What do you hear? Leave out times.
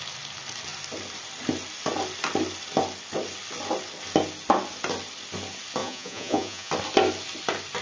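Whole shallots, chillies and curry leaves sizzling in hot oil in a metal kadai, with a perforated steel skimmer scraping and stirring through them.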